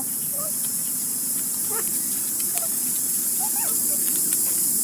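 Scattered short calls of small animals, each a brief rising or falling chirp, about one a second over a steady high hiss.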